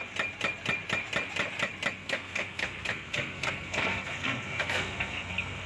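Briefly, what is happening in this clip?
Hydraulic breaker on an excavator boom hammering rock.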